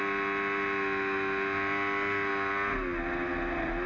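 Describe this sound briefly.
Onboard sound of a 2008 Yamaha R6's 600 cc inline-four at a race start: idling steadily.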